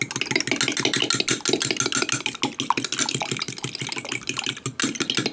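A fork beating two eggs in a glass measuring cup: a fast, steady run of clicks as the tines strike the glass.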